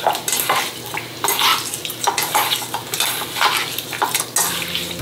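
Hands mixing raw chicken pieces in a stainless steel bowl: faint, irregular wet squishes with small taps of fingers and meat against the metal.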